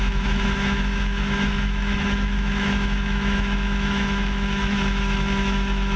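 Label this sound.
kart engine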